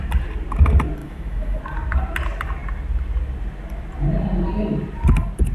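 Computer keyboard keystrokes and mouse clicks, coming in small scattered clusters over a low steady hum.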